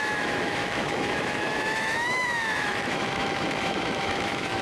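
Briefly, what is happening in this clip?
Honda Nighthawk 750's inline-four engine running at cruising speed, with steady wind and road rush.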